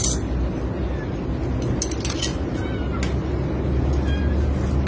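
A kitten with its head stuck in a pipe mewing faintly several times, while a metal blade knocks against the pipe with a few sharp clicks. A steady low hum runs underneath.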